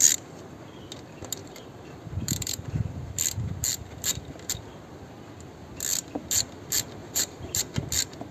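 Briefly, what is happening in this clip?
Socket ratchet clicking as a bolt on a diesel tiller engine is turned.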